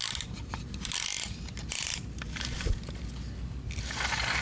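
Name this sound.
toy ratchet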